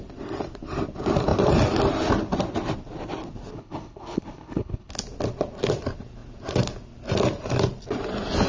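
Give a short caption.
Packing tape on a cardboard shipping box being slit open with a knife and pulled apart: irregular scraping and tearing with the cardboard rustling and a few sharp clicks.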